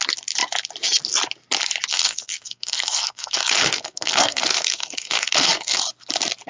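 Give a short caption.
A foil trading-card pack wrapper being torn open and crinkled by hand.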